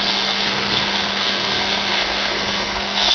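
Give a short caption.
Lego NXT servo motor running slowly with its wheel gripped by hand, a faint steady hum and whir as it pushes against the grip.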